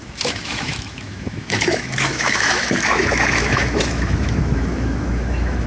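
Large fish swirling and splashing at the water's surface as they strike bait thrown in, a burst of splashes about two seconds in, over a low steady hum.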